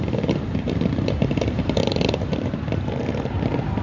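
Fireworks crackling and popping in a dense, rapid stream, with a brighter flurry about one and a half seconds in.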